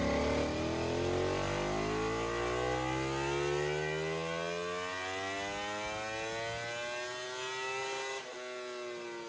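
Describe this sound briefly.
Ducati Panigale V4R's 999cc 90-degree V4 running on a rear-wheel dyno through a full titanium Akrapovic racing exhaust.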